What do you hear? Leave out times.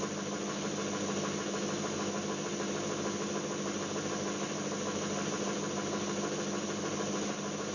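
Siemens iQ WIQ1430 front-loading washing machine in its interim spin at about 400 rpm: a steady motor whine over a low hum and vibration from the spinning drum, holding one speed throughout.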